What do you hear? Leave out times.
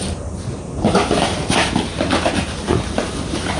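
Cable ties and plastic packaging being handled.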